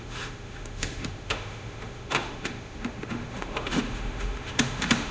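Punched paper sheets being worked down onto the plastic pins of a binding strip: faint paper rustling with light, scattered clicks, louder near the end.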